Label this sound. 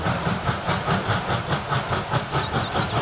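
steam locomotive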